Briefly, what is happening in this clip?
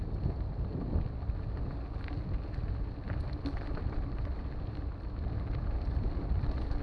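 Wind buffeting the microphone of a camera on a mountain bike ridden at speed over dirt trails, with a steady low rumble from the tyres and terrain and scattered clicks and rattles from the bike.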